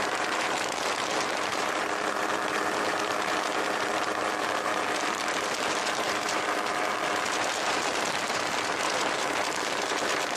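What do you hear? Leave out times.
Fox V4 ultralight aircraft's engine and propeller droning steadily in cruising flight, with wind rushing past the open cockpit over the microphone.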